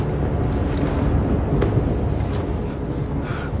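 A low, steady rumble from the film's soundtrack, with a faint click about two seconds in.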